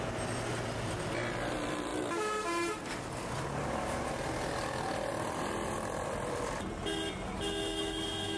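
Busy street traffic with a steady engine rumble and vehicle horns honking: a short toot about two and a half seconds in and a longer, two-part honk from about six and a half seconds in.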